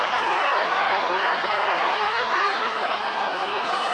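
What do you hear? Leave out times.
Airbus A350-941 airliner's Rolls-Royce Trent XWB jet engines rushing steadily as it rolls out on the runway after touchdown.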